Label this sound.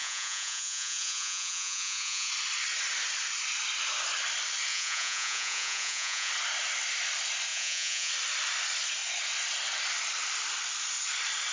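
pressure washer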